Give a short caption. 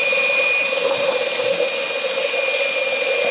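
Electric drill with a paddle mixer running steadily in a tub of wet cement mix, a constant motor whine over the slop and churn of the mix.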